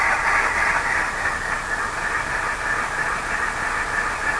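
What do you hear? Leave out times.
Tsunami ALCO 251 V-16 sound decoder playing diesel engine sound through a tiny Sugar Cube speaker in a stationary model locomotive: a steady, hissy, thin engine sound with almost no bass.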